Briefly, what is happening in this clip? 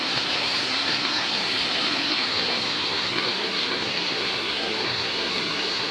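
A fast stream of white water rushing down a stepped channel, heard as a loud, steady rush.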